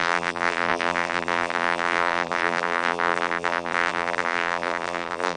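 Audience applauding, a dense clapping that starts at once and dies down just before the end.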